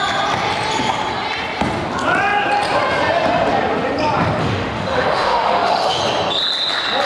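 Several voices calling out over one another in a large gymnasium hall, with a basketball bouncing on the wooden court floor.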